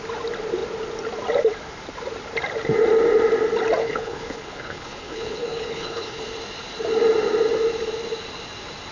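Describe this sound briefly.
Underwater sound of a snorkeler breathing through the snorkel.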